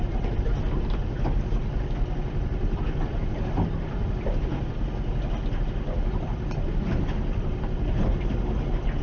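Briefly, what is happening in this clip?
A boat motor running steadily at low trolling speed, with scattered small knocks and clicks over it.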